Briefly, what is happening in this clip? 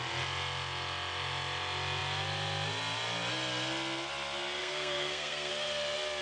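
Super Stock 4x4 pulling truck's engine.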